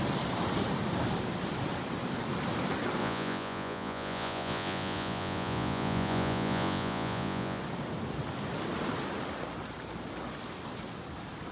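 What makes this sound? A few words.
ocean waves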